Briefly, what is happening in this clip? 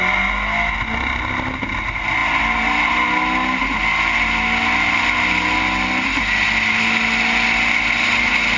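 Race car engine heard onboard, accelerating hard through the gears: each pull rises in pitch and drops back at the upshift.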